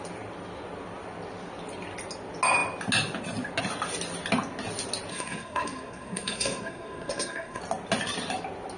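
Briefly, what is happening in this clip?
A steel ladle stirring thin rice-flour and rava dosa batter in a stainless steel pot, clinking and scraping against the metal sides.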